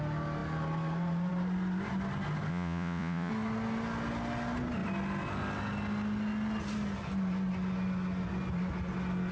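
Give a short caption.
Race-prepared MINI's engine under hard acceleration, heard from inside the cabin: the revs climb steadily and drop sharply at each gear change, several times over, with tyre and wind noise beneath and a few brief sharp knocks.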